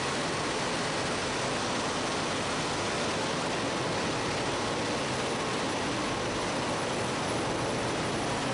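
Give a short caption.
Rotogravure printing machine running while printing plastic film: a loud, steady mechanical noise that holds the same level throughout.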